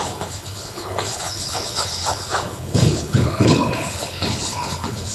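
Chalk writing on a chalkboard: faint scratches and taps as letters are stroked out, a little louder about three seconds in.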